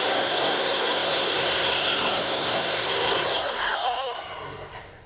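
DeWalt miter saw running and cutting through a piece of baseboard trim. About three seconds in the motor is let off and the blade spins down with a falling whine.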